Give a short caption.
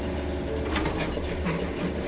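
Mini excavator's diesel engine running steadily, with scattered clanks and scrapes as the bucket breaks up and moves slabs of concrete driveway.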